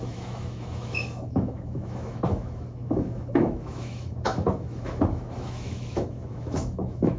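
Irregular knocks and scuffs of feet on a hard floor as someone dances, over a steady low hum.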